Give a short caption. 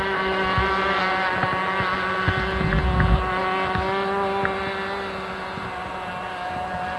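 Rossi .60 two-stroke glow engine of a radio-controlled F-18 pusher-prop model flying overhead: a steady, high-pitched drone, its pitch sinking slightly, slowly fading as the plane moves away. Wind thumps on the microphone underneath.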